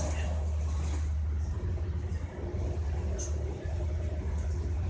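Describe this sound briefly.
Steady low rumble of a moving passenger train heard from inside the carriage, with a few short clicks and rattles over it.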